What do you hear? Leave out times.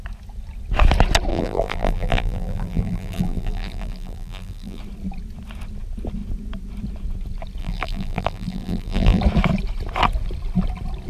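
Underwater sound picked up by a snorkeller's submerged camera: a steady low rumble of water with scattered sharp clicks and gurgling, splashy bursts.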